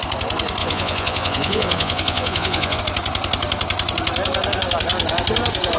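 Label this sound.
engine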